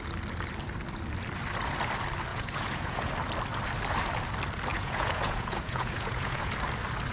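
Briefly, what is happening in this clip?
Water gurgling and splashing steadily around a small camera towed at the surface on a line behind a paddling kayak.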